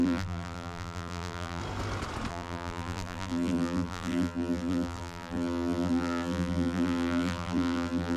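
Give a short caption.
Off-road motorcycle engine working over rocks, its revs swinging up and down in quick throttle blips in several stretches.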